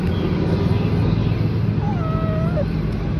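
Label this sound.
cat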